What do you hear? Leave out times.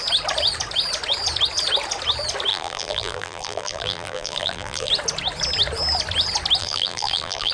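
Bar-winged prinia (ciblek) singing without a break.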